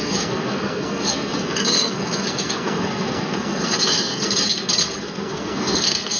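Heavy diesel engine of an excavator running steadily, with scattered short metallic clinks over it.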